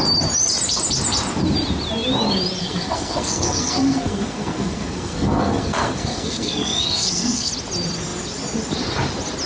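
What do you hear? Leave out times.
Small birds chirping and calling, many short high twitters and rising and falling whistled notes, with a few faint distant voices underneath.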